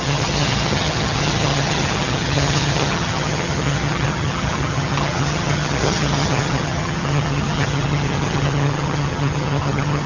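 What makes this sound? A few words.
wind and waves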